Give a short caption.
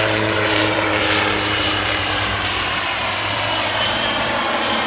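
Pacific Aerospace PAC 750XL's Pratt & Whitney Canada PT6A turboprop engine and propeller in flight: a steady propeller drone with a faint high turbine whine above it.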